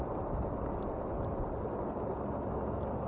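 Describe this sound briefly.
Wind buffeting the microphone of a moving e-bike.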